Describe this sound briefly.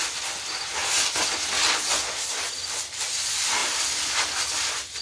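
Sponges being squeezed and worked by gloved hands in a basin of thick soap foam: wet squelching and crackling of suds, with a steady fizz of popping bubbles.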